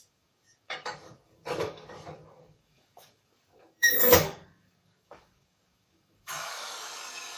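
Knocks and a loud clunk about four seconds in as the shoe press's movable prop is set down into a rubber boot, then a steady hiss of compressed air that starts suddenly about six and a half seconds in and slowly fades, as the press's 3-position switch sends air to the diaphragm unit.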